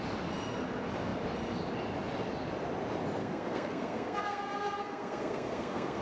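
NYC subway R62-series train approaching along the platform, with steady wheel-on-rail noise throughout. A short horn blast sounds about four and a half seconds in.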